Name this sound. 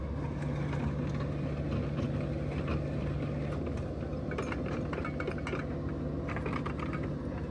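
heavy equipment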